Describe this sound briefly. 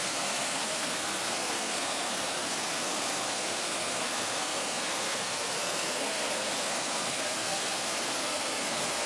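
Mountain stream cascading in white water over rocks and small falls, a steady unbroken rush of water.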